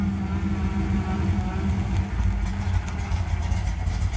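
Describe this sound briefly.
1966 Chevrolet pickup's engine running at low speed as the truck drives up and passes close by, getting somewhat louder and rougher as it nears.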